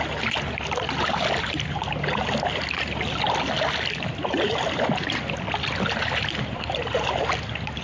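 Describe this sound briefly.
Kayak paddle strokes in calm river water: irregular small splashes with water trickling and dripping off the paddle blades.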